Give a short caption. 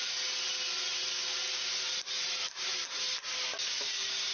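Pine strips knocking lightly on a wooden tabletop as they are pushed and squared up by hand.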